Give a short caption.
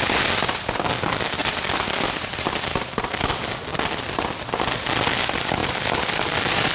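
Consumer multi-shot firework cake of about 40 shots firing in quick succession: a dense, unbroken run of sharp pops with crackling between them.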